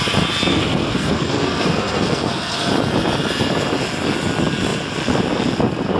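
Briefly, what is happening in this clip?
Small two-stroke cadet kart engines racing on the track, their pitch rising and falling as the karts accelerate and brake through the corners.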